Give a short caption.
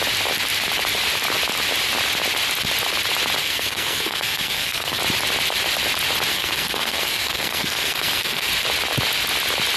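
Steady rain falling.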